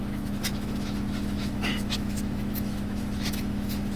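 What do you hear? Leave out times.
Steady low hum with scattered faint clicks and taps from gloved hands handling a MacBook Pro logic board and its battery flex cable.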